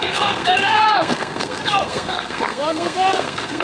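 Men shouting commands and calls over one another, with a few faint clicks in between.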